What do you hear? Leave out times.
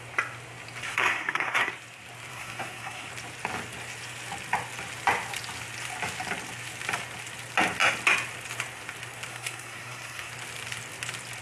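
Onion and garlic sizzling in corn oil in a nonstick frying pan.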